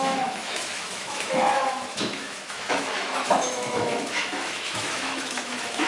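Brown bear cubs calling, a few short pitched calls, mixed with sharp clicks and scuffles as they play on a tiled floor.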